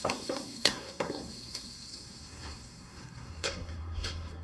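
Butter sizzling on a hot non-stick electric grill plate, with a few sharp spitting pops in the first second and a half. The sizzle thins out after about three seconds.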